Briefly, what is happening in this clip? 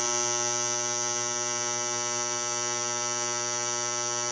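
Wheelock 31T AC horn sounding on continuous for the help alarm, a loud, steady tone with no pulsing.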